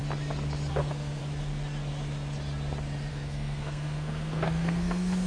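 Ford Falcon XR6 Turbo's 4.0-litre turbocharged straight-six heard from inside the cabin at freeway speed: a steady drone that climbs slightly in pitch about four and a half seconds in, then falls away sharply near the end.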